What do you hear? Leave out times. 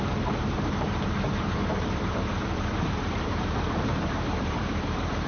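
A narrowboat's diesel engine running steadily at low revs, with a few bird chirps.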